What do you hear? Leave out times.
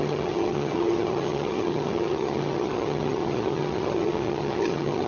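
A steady hum with one fixed mid-pitched tone over a low drone, from a running appliance.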